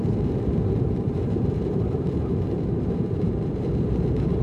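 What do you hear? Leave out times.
Steady cabin noise of an Embraer 195 taxiing at low thrust: a constant low rumble from its General Electric CF34-10E turbofans and the rolling airframe, with a faint steady whine above it.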